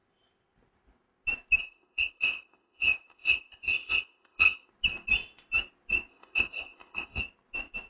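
Chalk squeaking against a blackboard as a line is written: a quick run of short, high squeaks, about three or four a second, starting about one and a half seconds in.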